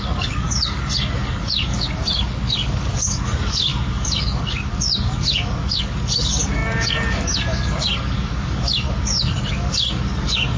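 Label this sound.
bird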